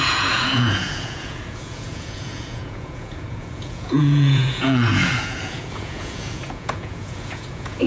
Sound effects > Human sounds and actions
The Push
The room was hushed, save for the faint creak of the bed and the rhythm of their breaths. His skin was warm against hers, the weight of his presence grounding, familiar, and electrifying all at once. As he entered her, slowly, deliberately, the world seemed to narrow to that single point of contact. She moaned deeply—satisfaction at last—her fingers tightening on his back. Soft moans slip past her lips, not loud, but layered with pleasure and the ache of deep connection. The air held the scent of skin and warmth, and the sound that followed was part whisper, part surrender—intimate in a way words could never quite capture.
couple, moan, sex, wet